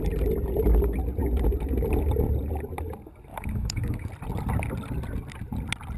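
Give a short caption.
Muffled rushing and rumbling of water against an underwater camera housing as it sinks on a line.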